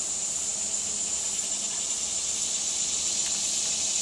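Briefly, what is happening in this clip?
A steady, high-pitched insect drone, slowly growing louder.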